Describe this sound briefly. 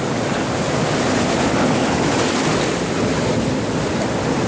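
Rough sea waves breaking and washing over rocks.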